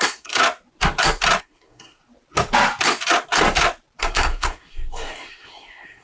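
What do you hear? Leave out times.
Clover 810S manual typewriter being typed on: bursts of quick key strikes.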